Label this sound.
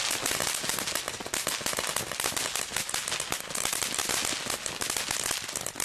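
firework fountain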